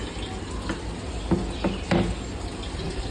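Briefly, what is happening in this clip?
Water running into the tub of a Samsung 8 kg top-load fully automatic washing machine as it fills mid-cycle.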